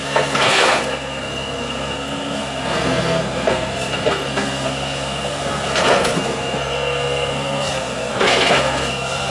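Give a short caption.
Hitachi EX120 hydraulic excavator's diesel engine running steadily, with a wavering high whine and repeated metal clanks and knocks from the bucket, linkage and tracks as it works mud.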